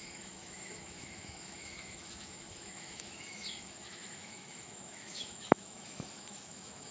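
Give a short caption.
Steady high-pitched insect trill of crickets or cicadas.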